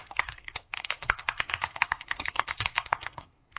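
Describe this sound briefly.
Fast typing on an Epomaker SK64S mechanical keyboard with lubed Gateron Black linear switches: a quick, steady run of keystrokes.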